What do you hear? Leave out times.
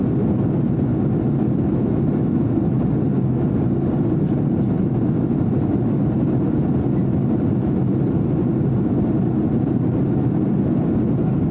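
Steady cabin noise of an Airbus A340-300 in flight, heard inside the cabin by the window over the wing: its CFM56 engines and the airflow make a dense, low, even rumble that does not change.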